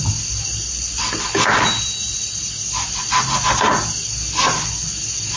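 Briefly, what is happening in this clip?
Dried red chillies and whole spices (cumin, fenugreek, peppercorns, mustard seeds) frying in a little oil in an aluminium kadai, crackling with scattered sharp clicks.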